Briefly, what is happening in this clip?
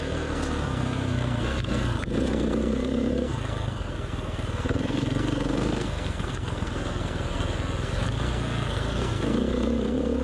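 Enduro dirt bike engine heard from the rider's chest, its revs rising and falling again and again as the throttle is worked, over a steady rush of noise.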